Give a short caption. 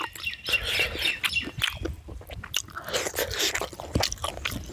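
A person chewing and biting into food eaten by hand: rice, a green chilli and leafy greens.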